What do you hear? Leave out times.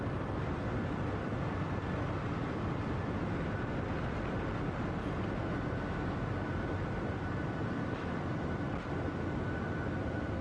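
Jet airliner's turbofan engines at takeoff power, heard inside the cabin over the wing: a loud, steady rush with a low rumble through the takeoff roll.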